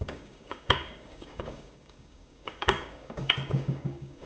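Wooden rolling pin with handles rolling out folded puff pastry dough on a silicone mat: a few sharp knocks, and about three and a half seconds in, a quick low rattle as it rolls.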